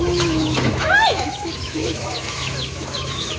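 Chickens clucking and calling, with a louder arched call about half a second in and short high chirps scattered throughout.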